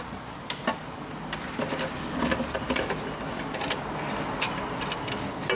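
Scattered metallic clicks and clinks of a socket wrench and bolts being fitted to the underside of a car, irregular and a few per second at most, with a faint high chirp repeating in the background.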